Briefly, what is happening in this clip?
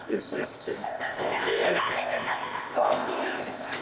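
Basketball game in a gymnasium.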